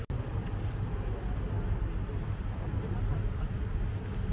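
Steady low rumble of a river tour boat's engine under way, with water and open-air noise over it. The sound drops out for an instant just after the start.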